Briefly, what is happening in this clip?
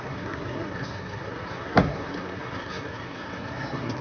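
Steady outdoor background of a vehicle engine running with street noise.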